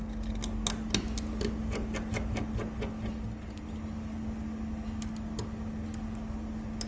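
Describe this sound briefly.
Scattered small clicks and taps of a precision screwdriver and metal parts being handled on an opened iPhone 6, over a steady low hum.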